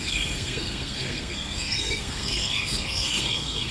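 Small birds chirping and twittering, many short high calls overlapping, over a faint low steady background rumble.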